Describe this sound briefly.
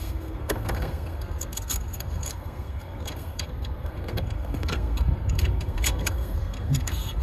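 Small metal parts and tools being handled, giving scattered clicks and clinks over a steady low rumble.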